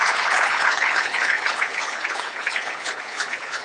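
Audience applauding, loudest at first and thinning out toward the end into scattered claps.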